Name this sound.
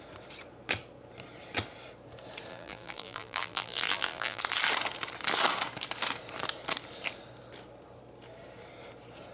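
card pack wrapper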